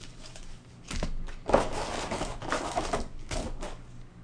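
Crinkling and crackling of foil booster-pack wrappers and plastic packaging being handled, a run of irregular sharp crackles and rustles that thins out near the end.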